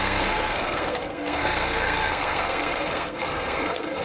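Stand-up longarm quilting machine stitching steadily as it free-motion quilts feather fronds, the sound briefly dipping twice.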